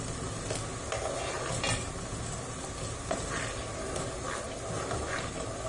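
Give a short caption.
Wooden spoon stirring grape juice that is simmering down to a thick sour syrup in a metal pot, with a faint steady bubbling hiss. The spoon knocks lightly against the pot a few times.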